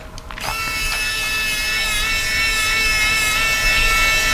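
Small cordless electric screwdriver whirring steadily as it drives an M3 screw into a threaded tab, starting about half a second in.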